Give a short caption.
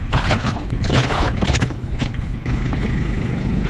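Fishing boat's engine running steadily with a low, even drone.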